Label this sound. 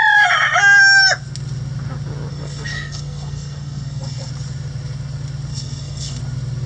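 rooster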